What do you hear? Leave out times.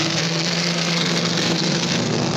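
Engines of several old road cars racing together around a dirt field track, a steady loud drone whose notes waver and shift as the cars accelerate and pass.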